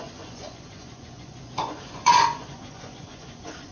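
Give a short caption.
A few scattered light clinks and knocks of metal kitchenware over a faint steady hiss.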